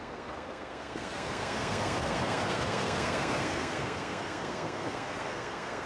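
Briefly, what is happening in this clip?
Ocean surf washing onto the shore.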